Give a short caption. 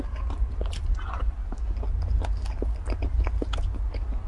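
Close-miked eating of cream cake: biting and chewing mouth sounds with many short, sharp clicks and smacks, over a steady low hum.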